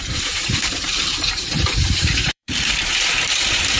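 Outdoor ambience: an uneven low rumble on the microphone with scattered light clicks. It drops out completely for a moment about two and a half seconds in, then picks up again.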